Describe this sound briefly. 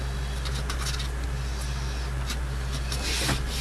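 Kraft cardstock rustling and creasing as fingers press a glued panel into a fold.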